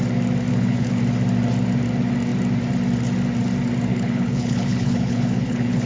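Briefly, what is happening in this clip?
Steady low mechanical hum, unchanging throughout, with no clear handling sounds above it.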